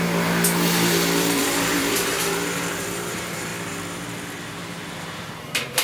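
A motor vehicle's engine running past, swelling about a second in and then slowly fading away. A few sharp clicks near the end.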